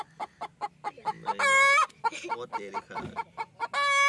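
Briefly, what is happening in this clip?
Hen's egg-laying cackle.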